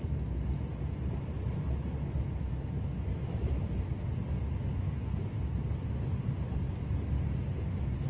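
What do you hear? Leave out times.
Steady low rumble of a CRH1A-A high-speed electric multiple unit running at speed, heard from inside the passenger cabin.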